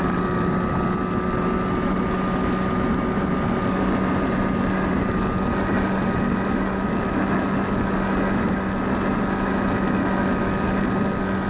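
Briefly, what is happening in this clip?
Bixler v1.1 RC plane's electric motor and propeller whining steadily, heard close up from the camera on board the plane.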